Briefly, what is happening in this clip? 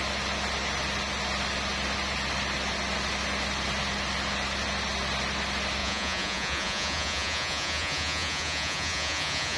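Large band sawmill running steadily as its blade saws lengthwise through a trembesi (rain tree) log, a continuous machine whir with cutting noise.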